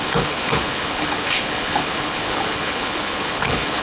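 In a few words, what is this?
clicks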